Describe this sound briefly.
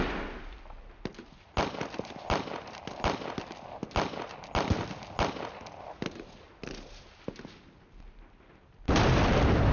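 Gunfire: irregular single shots and rattling bursts of rapid fire.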